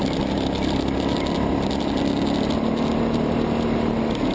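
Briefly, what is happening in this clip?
Go-kart engine running at racing speed, its pitch rising and falling as the kart accelerates and lifts off through the corners. It is heard from a camera mounted on the kart's fairing, with heavy vibration in the sound.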